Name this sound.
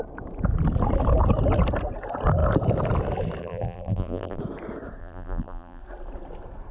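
water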